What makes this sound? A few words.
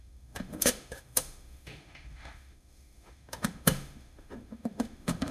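power screwdriver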